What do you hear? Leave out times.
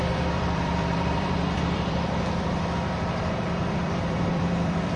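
Engine running steadily.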